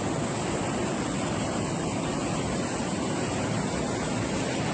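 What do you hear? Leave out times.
A swollen river in flood, its fast water rushing steadily.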